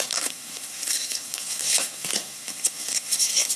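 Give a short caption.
Foil Pokémon XY booster pack being torn open by hand, its wrapper crinkling.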